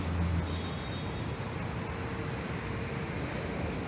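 City street traffic: a steady rush of passing vehicles, with a low engine drone that fades out about half a second in.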